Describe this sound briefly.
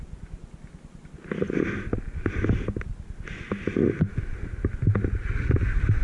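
Skis rushing through deep powder snow, with wind rumbling on a chest- or helmet-mounted action camera's microphone.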